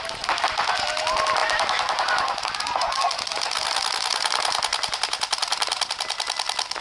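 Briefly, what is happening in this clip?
Paintball markers firing in rapid streams, a dense, unbroken run of sharp pops from several guns at once.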